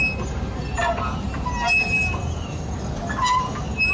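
Metal pivots of an outdoor exercise machine squeaking with each stroke, a short high squeal about every two seconds over a steady low rumble.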